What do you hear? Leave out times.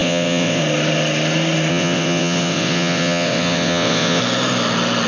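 Turbocharged 360-cubic-inch diesel hot stock pulling tractor running flat out under load while pulling a weight sled.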